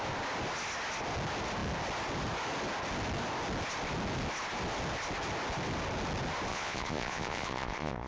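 Wind rushing over the microphone of a camera riding on a high-power rocket as it comes down, a loud, even hiss. The higher part of the rush thins out shortly before the end.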